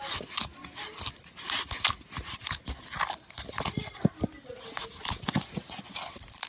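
Fingers poking and squeezing thick slime in a plastic container, making irregular sharp wet clicks and pops, several a second.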